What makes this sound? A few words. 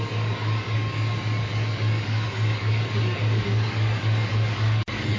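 model train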